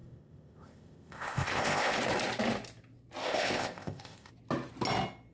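Ice cubes clattering into a plastic blender jar of blended mango, in two rattling bursts and then two sharp knocks near the end.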